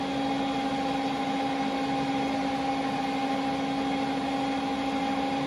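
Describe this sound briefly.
RIDGID power pipe-threading machine running steadily, its motor and gear drive holding one even whine while the spinning conduit is cut with the machine's wheel cutter.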